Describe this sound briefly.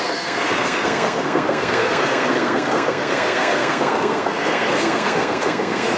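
Freight train's covered hopper and gondola cars rolling past at close range, steel wheels clicking over the rail joints in a repeating rhythm.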